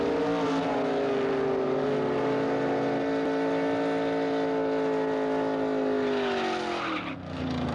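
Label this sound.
drag car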